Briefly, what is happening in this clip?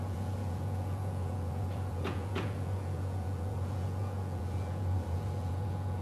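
Dual-head fabric laser cutting machine running as it cuts fringe into swimsuit fabric: a steady low hum, with a few sharp clicks.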